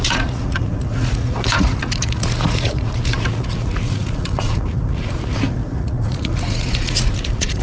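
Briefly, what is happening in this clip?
Water splashing and sloshing against the side of the boat as a king salmon is landed in a net, with scattered knocks and rattles of gear being handled, over a steady low hum.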